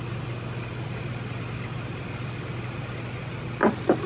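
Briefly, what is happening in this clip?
National RQ-225 portable cassette recorder playing a tape through its small speaker: a low steady hum.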